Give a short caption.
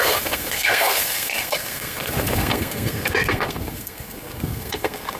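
A spatula stirs and scrapes beans in a lidded pot over a campfire.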